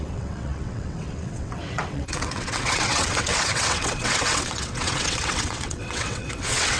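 Plastic crinkling as gloved hands handle a TPN IV bag and its tubing. It starts about two seconds in and comes in two bouts.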